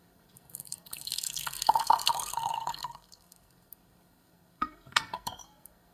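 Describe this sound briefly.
Hot water poured in several pours from a side-handled clay kettle into porcelain tea vessels.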